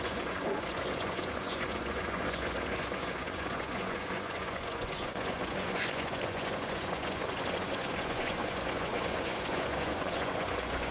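Pot of taro stems, bitter melon and tomato boiling in broth: a steady bubbling hiss peppered with small pops, over a low hum.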